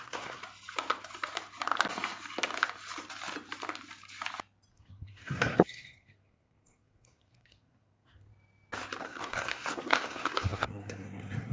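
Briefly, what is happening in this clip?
Banana leaf and brown wrapping paper rustling and crinkling as a portion of rice is folded by hand into a parcel, in two long stretches of crackling. Light scattered taps and clinks of plates and a spoon come in between.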